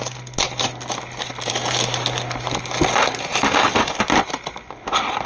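A small clear plastic zip-lock bag crinkling and rustling as it is opened and handled, with irregular small clicks and one sharp snap about half a second in.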